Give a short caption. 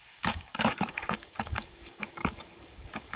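Fish flapping against the inside of a plastic bucket while a cast net is handled: a run of sharp, irregular knocks and crackling rustles.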